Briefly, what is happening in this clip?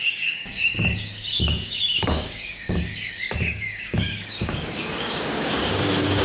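Woodland birds singing in quick, repeated chirps, with a short run of dull thuds.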